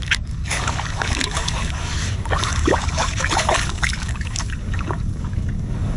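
Hooked fish splashing at the surface beside a kayak while it is landed by hand: a run of sharp splashes and water slaps, loudest near the start and again about three and a half seconds in, dying away near the end, over a steady low rumble.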